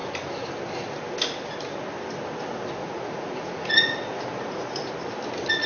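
Plastic joints of a 1/60 Perfect Grade Gundam RX-178 Mk-II model clicking and squeaking as its limbs are moved by hand: a few faint clicks, then two short high squeaks, about three and a half and five and a half seconds in.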